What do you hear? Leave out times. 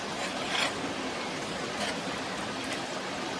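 Shallow stream running steadily over rocks, with a few faint knocks of a knife cutting through chicken wing onto a wooden cutting board.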